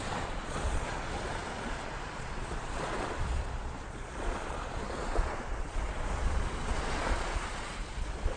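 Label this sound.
surf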